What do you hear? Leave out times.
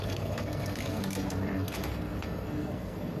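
Rapid light clicks and knocks, like small hard objects handled, over a steady low hum.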